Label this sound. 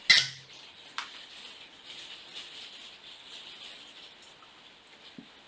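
bottle cork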